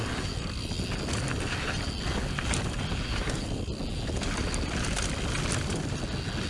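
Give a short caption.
Mountain bike riding fast down a dirt trail: steady wind rush over the camera microphone with tyre noise, and scattered clicks and knocks from the bike rattling over the rough ground.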